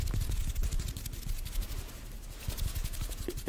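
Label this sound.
mouth sounds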